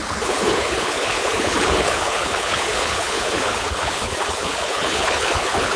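Water rushing and splashing along the hull of a sailing yacht moving under sail at about 7 knots, a steady wash of bow wave and wake.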